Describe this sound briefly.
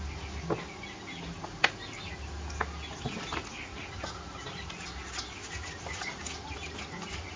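Metal starter-motor parts being picked up and clinked against each other and the sides of a steel basin: scattered sharp clinks over a low steady background.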